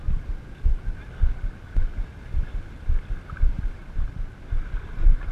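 Shallow river water sloshing and lapping close to the microphone in uneven low knocks, about two a second, over a steady hiss.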